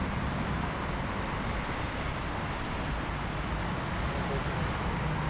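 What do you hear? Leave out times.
Aircraft engines running steadily with a low hum under a wash of noise.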